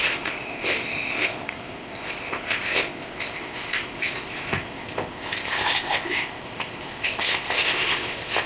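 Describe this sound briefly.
Thin black plastic carrier bag rustling and crinkling in uneven clusters as things are pulled out of it, with scattered light clicks from items being handled.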